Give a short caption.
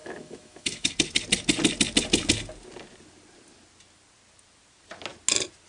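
Small tools and parts being handled and set down on a workbench mat: a few knocks.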